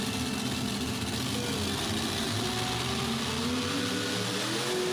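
Supercharged pulling tractor engines running at idle, a steady heavy rumble.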